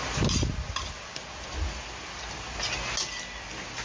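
A metal spoon clinking and scraping against a ceramic bowl as rice is mixed, with a few sharp clicks and a heavier bump about half a second in.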